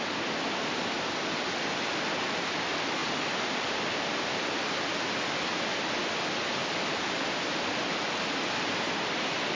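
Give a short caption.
Steady rush of water pouring over a river dam's waterfall, an even, unbroken noise of falling water.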